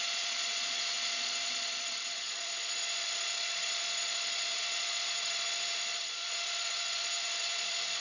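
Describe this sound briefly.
Electric drill motor starting up and running at a steady speed, spinning a small steel hole-punch pin against fine sandpaper: a steady motor whine over a sanding hiss.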